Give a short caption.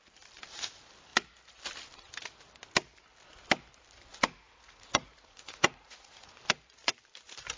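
Schrade SCAXE9 axe chopping into a log.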